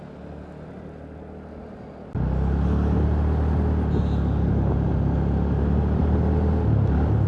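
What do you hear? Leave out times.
125 cc motorcycle engine accelerating.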